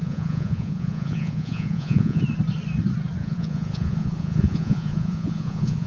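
Outdoor field ambience: a steady low hum with scattered short high chirps from small birds and a few faint ticks.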